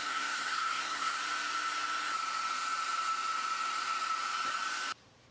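Electric blow dryer running steadily: a rush of air with a high motor whine that dips slightly in pitch about two seconds in, then cuts off suddenly near the end.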